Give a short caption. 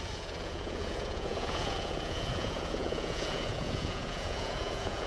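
NHIndustries NH-90 twin-turboshaft helicopter flying overhead.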